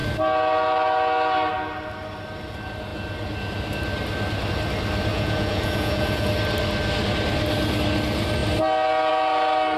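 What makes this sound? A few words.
train horn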